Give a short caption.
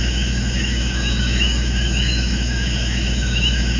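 Chorus of coquí frogs calling, a steady dense run of short repeated chirps, over a low steady hum.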